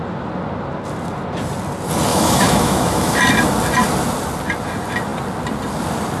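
A thin strip of raw beef sizzling as it is laid on the hot wire mesh of a small tabletop grill. The hiss starts about one and a half seconds in and fades over the next few seconds, with two sharp clinks of the metal tongs against the grill about halfway through.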